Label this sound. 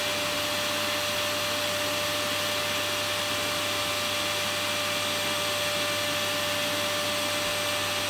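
vacuum cleaner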